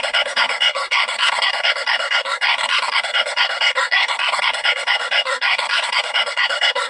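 Rapid, high-pitched squeaking, several short squeaks a second, each rising and falling in pitch.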